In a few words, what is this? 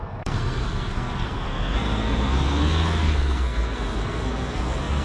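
road traffic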